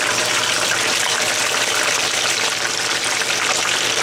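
Rolled Pacific whiting fillets frying in hot olive oil: a steady sizzle with dense, fine crackling.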